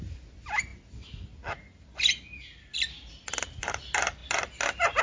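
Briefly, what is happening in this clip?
Male Javan myna singing in bursts of rapid rolling, chattering trills.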